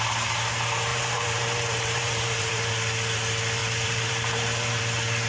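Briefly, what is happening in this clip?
Hand-held immersion blender running steadily in a tall plastic tub, blending diced ginger with oil and water into a puree: an even motor hum with a whirring hiss.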